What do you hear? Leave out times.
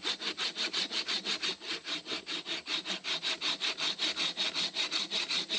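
Hand saw cutting through a log in quick, even back-and-forth strokes.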